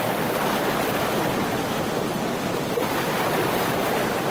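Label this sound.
water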